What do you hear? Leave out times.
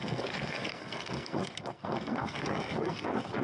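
Mountain bike rattling and clattering downhill over stones and roots, with a constant run of small knocks and wind rushing over the microphone.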